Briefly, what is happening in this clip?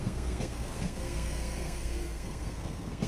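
Diesel multiple unit pulling out of the station past the platform: a heavy low rumble that slowly fades as it draws away, with scattered clicks of wheels over the rail joints.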